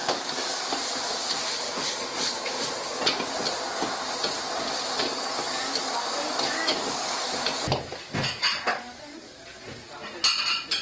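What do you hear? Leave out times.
Water mimosa stir-frying in a steel wok: steady sizzling, with a metal ladle scraping and clanking against the wok.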